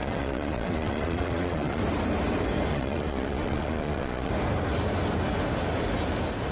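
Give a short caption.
Freight train cars rolling past at a grade crossing: a steady, loud rumble and rattle of wheels on rails.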